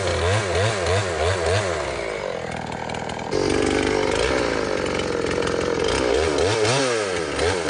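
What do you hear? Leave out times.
Old Dolmar two-stroke chainsaw cutting into the trunk of a standing dead elm, the engine revved up to full throttle and let back down again and again as the bar works into the wood.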